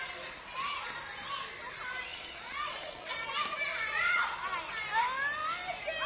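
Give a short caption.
Young schoolchildren at play, many children's voices calling and chattering over one another.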